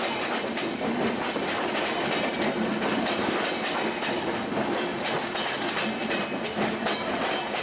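Broad-gauge intercity express passenger coaches rolling past close by: a loud, steady rush of wheels on rail with a quick, irregular run of sharp clicks as the bogies cross rail joints.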